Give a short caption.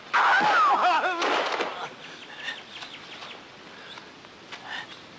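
A fighter's high-pitched, wavering battle cries.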